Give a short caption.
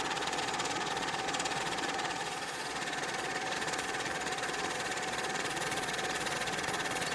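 Film projector running.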